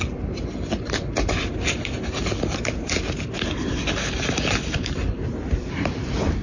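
Plastic binder sleeves crinkling and clicking as the pages of trading cards are handled, with many short, sharp crackles at irregular intervals.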